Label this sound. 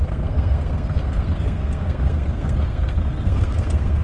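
vehicle engine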